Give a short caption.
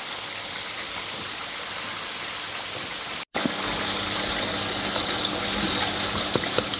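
Battered chicken pieces deep-frying in hot oil in an electric deep fryer.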